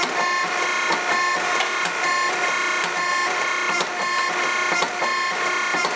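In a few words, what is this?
hydraulic press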